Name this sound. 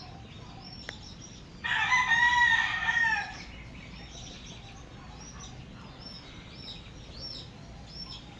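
rooster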